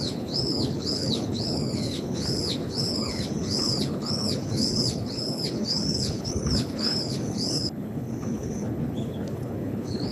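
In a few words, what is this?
bird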